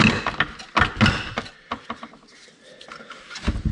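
Hard plastic knocking and clattering as glued coil rings are wrenched out of a plastic transmitter housing: a few sharp knocks near the start and about a second in, scattered smaller clicks, then another cluster of knocks near the end.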